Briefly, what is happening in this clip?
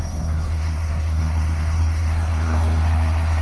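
1993 Dodge Ram 250's 5.9-litre Cummins 12-valve inline-six diesel idling steadily, just after starting.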